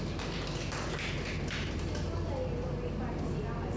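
Classroom room noise with faint murmured voices and a steady low hum. There are a few short taps and rustles, the clearest about a second in and again half a second later.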